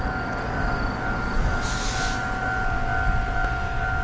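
Distant steam locomotive's whistle, one long steady blast held throughout, over a low rumble, with a short hiss about two seconds in.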